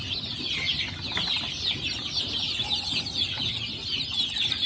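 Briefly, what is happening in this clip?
A brood of young chicks peeping continuously: many short, high, falling cheeps overlapping without a break.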